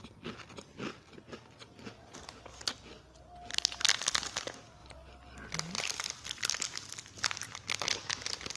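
Plastic snack-cake wrappers crinkling as they are handled and torn open. Crackling comes in a burst about halfway through, then runs fairly steadily through the last few seconds.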